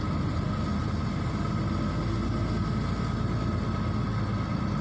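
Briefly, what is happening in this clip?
Tractor-trailer truck's diesel engine running steadily.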